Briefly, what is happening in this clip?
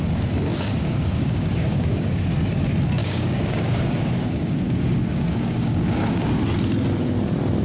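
A pack of motorcycles, mostly sport bikes, riding past together, many engines running loud at once.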